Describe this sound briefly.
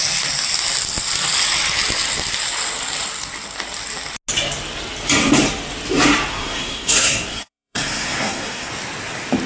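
Python meat and lemongrass sizzling steadily as they stir-fry in a wok.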